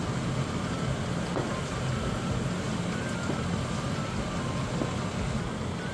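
Pot of water at a rolling boil on a stovetop, a steady bubbling noise, with one light knock about one and a half seconds in.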